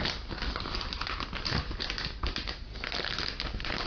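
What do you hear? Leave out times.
Plastic vacuum-sealer bag crinkling in quick, irregular crackles as a raw ribeye steak is slid into it and the bag is handled.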